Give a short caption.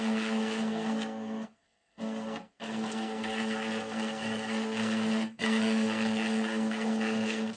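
Stepper motors driving the joints of a 3D-printed robot arm, a steady pitched hum that stops and starts again several times as the arm moves. Among them is the heavy NEMA 23 stepper, which is able to lift the arm.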